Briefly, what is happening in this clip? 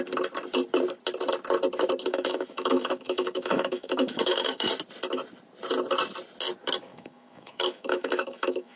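Small clicks, taps and scraping of metal tools and plastic cartridge parts inside the chrome body of a Hansgrohe Focus 100 mixer tap while the cartridge is being removed.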